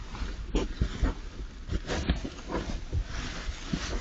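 Badger cubs shuffling and rummaging in dry straw bedding: irregular rustling and crackling of the straw, with short snuffling sounds from the animals.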